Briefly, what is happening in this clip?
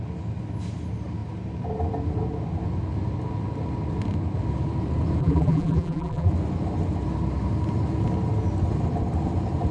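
Interior of a 2011 NABI 40-SFW transit bus heard from the back seats: its Cummins ISL9 diesel and ZF Ecolife six-speed automatic running under way.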